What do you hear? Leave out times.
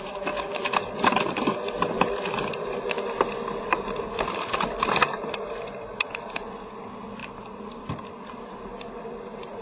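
Water splashing and dripping as a fluke (summer flounder) thrashes in a landing net pulled up out of the water.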